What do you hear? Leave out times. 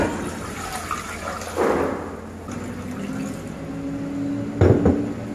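Water poured from a glass jug into a pot, splashing and gurgling as it fills.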